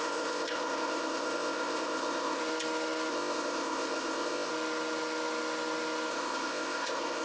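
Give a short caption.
TIG welding arc building up a steering shaft with weld: a steady hiss with a buzzing whine.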